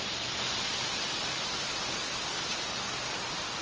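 Steady, even hiss of the ambience among the trees, with no distinct sounds standing out of it.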